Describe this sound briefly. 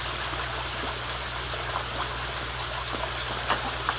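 Steady trickle of water running into a koi pond.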